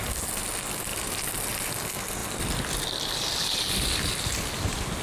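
Oiled salmon pieces sizzling steadily on a hot, greased ridged grill pan, with many small crackles and pops.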